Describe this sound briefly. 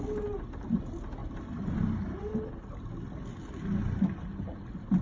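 Low rumble of a boat on the river.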